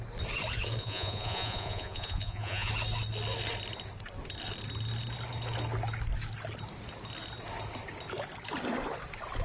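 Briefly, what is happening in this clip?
Spinning fishing reel being worked against a large black drum on the line: gears whirring as it is cranked, with clicking from the reel's mechanism, over a background rush of wind and water.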